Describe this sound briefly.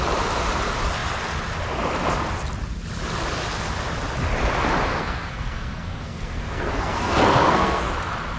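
Sea waves washing onto the shore.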